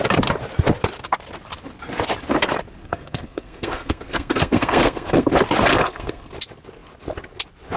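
Backpacks being handled and hung up inside a wooden cupboard: rustling fabric and straps with irregular knocks and clicks against the wood.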